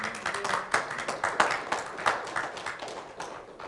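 Applause from a small congregation: a few people clapping unevenly, thinning out near the end.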